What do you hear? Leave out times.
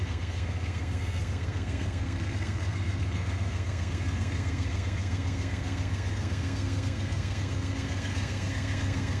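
GE P40DC diesel-electric locomotive's prime mover running steadily with a deep, fast chug.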